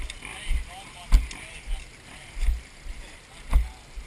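Footsteps walking down a steep dirt slope, heard as dull, uneven thuds roughly every half second to second, with faint voices in the background.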